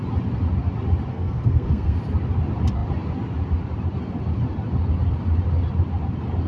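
Steady low rumble of road and engine noise inside a moving car's cabin on a highway, with a faint click about two and a half seconds in.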